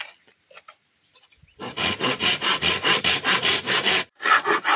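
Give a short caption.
Hand saw cutting across a bamboo pole in several bursts of quick back-and-forth strokes.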